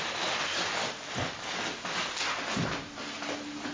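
Cotton karate gi rustling and snapping with bare feet stepping on wooden floorboards during the Tekki Nidan kata, with two heavier foot stamps about a second and a half and about three seconds in.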